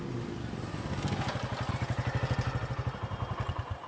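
Motorcycle engine running at low revs as the bike rolls up, its quick, even beat growing louder and then cutting off abruptly at the end.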